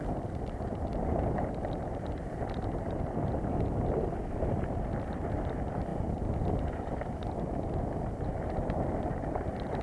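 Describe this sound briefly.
Mountain bike ridden fast down a rough dirt trail: a steady rush of wind on the microphone mixed with tyres rumbling over the ground, and small rattles and clicks from the bike over the bumps.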